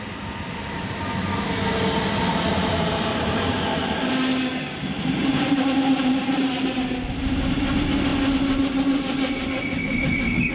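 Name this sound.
electric train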